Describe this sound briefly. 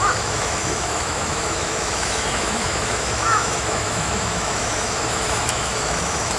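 Female bull-headed shrike calling.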